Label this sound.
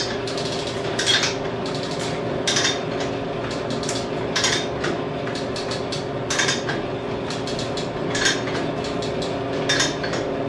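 chain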